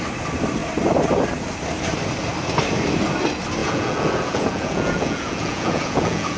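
Ernakulam–Okha Express passenger train running along the track: a steady rumble of wheels on rail with occasional clacks.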